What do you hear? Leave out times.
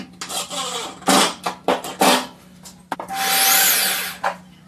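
Cordless impact driver driving a screw into a plywood bracket in short runs.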